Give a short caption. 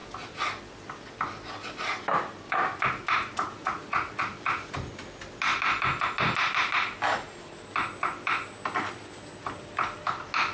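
Kitchen knife chopping soft roasted, peeled eggplant on a wooden cutting board.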